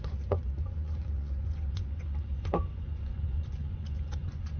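Eating by hand: fingers squishing rice and curry and working over steel plates, with a few light clicks, the sharpest about two and three-quarter seconds in, over a steady low hum.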